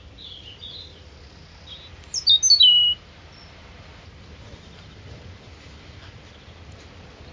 Newtons Cove, Weymouth, Dorset, UK - under trees at Newtons Cove
wildlife at Newtons Cove.